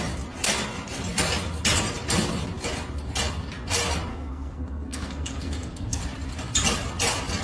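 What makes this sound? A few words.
barking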